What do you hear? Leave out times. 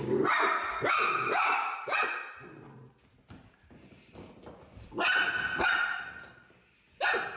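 Puppy barking in quick runs of three to six high, sharp yaps, with short pauses between the runs.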